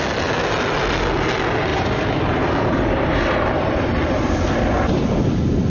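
A launched missile's rocket motor burning, a loud continuous rushing noise that holds steady as the missile climbs.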